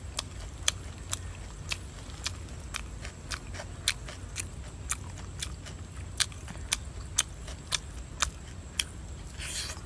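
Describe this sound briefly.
A person chewing and biting braised egg and chicken close to the microphone.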